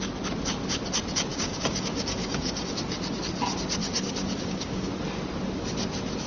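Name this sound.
paintbrush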